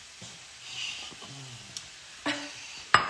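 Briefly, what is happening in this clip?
Food sizzling in a frying pan as a steady hiss.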